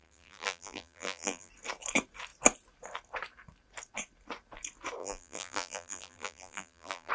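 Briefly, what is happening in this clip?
Close-miked eating: a steady run of crunchy bites and chewing, with moist crackles between them.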